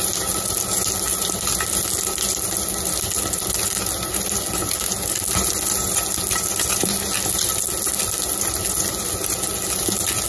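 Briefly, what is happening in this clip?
Salmon fillet frying in oil in a cast-iron skillet.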